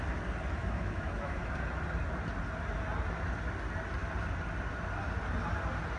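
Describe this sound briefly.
Indoor velodrome hall ambience.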